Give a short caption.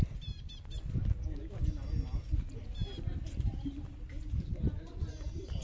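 Low, uneven rumble on a handheld phone microphone carried outdoors, with faint high chirps and faint distant voices in the background.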